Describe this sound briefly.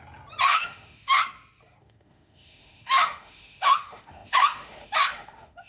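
Small dog barking in sharp, high-pitched yaps, several in quick succession at a time, with short pauses between the runs.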